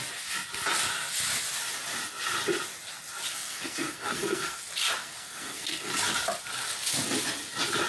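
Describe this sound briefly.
Irregular soft scraping and knocking as cassava flour is stirred and toasted on the wide flat pan of a wood-fired flour oven.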